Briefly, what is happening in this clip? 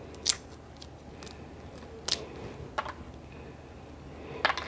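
A person chewing and biting shrimp close to the microphone.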